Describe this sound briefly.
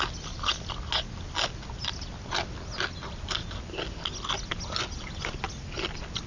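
A person chewing and biting crunchy food close to the microphone: spicy Isan papaya salad with chicken feet and mixed seafood, and raw yardlong beans, with many sharp irregular crunches and clicks.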